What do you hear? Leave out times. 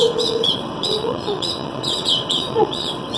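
Baby canaries chirping without pause.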